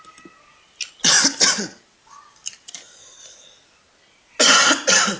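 A person coughing: two short bouts of two coughs each, one about a second in and a louder one near the end.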